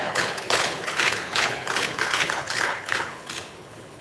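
Scattered clapping from a congregation in a large hall, a few claps at a time, dying away about three and a half seconds in.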